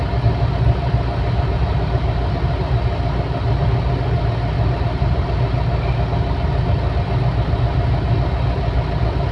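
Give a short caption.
Large diesel engine of a LiuGong 950E crawler excavator running steadily under working load as it swings and loads.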